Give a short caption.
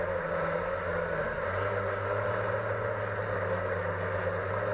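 Blade 350 QX quadcopter's electric motors and propellers running in flight, heard from the camera mounted on the quad: a steady drone whose pitch wavers slightly as the throttle changes.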